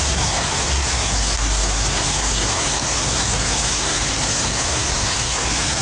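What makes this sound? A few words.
hiss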